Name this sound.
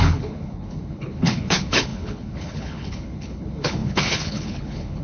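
knocks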